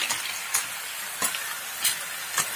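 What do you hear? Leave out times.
Snails in their shells and vegetable chunks frying in oil in a metal wok, sizzling steadily while a metal spatula stirs them, with frequent scrapes and clicks against the pan.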